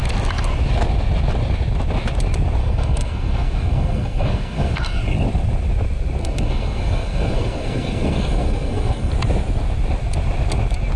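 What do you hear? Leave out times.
Steady rush of whitewater around an inflatable raft, with heavy wind buffeting on the microphone making a loud, deep rumble. Faint voices come through now and then.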